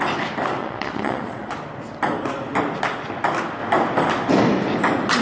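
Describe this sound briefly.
Table tennis rally.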